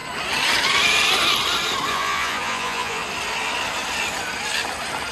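Scale RC rock crawler's small electric motor and gears whining at a wavering pitch, louder from about half a second in.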